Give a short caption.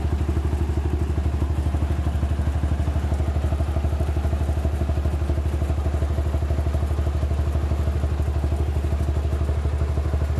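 Engine-driven portable rice milling machine running steadily under load, hulling and polishing rice, with a strong low engine hum and a faint clatter of grain.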